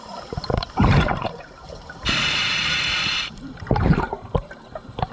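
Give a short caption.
Scuba diver breathing through a regulator underwater.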